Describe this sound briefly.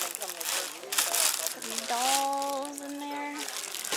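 Thin clear plastic bag crinkling in a series of crackles as a hand grabs and handles it, over people talking.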